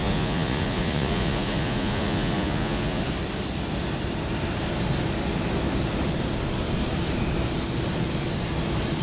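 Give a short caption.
Jet aircraft noise: a steady high whine over a broad rushing rumble.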